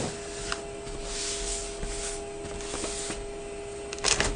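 A printer running with a steady hum. Over it, a box cutter scrapes and slices along the packing tape of a cardboard case in a few scratchy swipes, with a couple of sharp clicks near the end.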